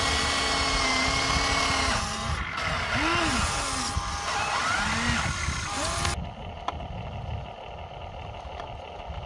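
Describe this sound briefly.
Electric motors of a Huina radio-controlled toy excavator whining as the boom and bucket move, the pitch swooping up and down with each movement while it digs.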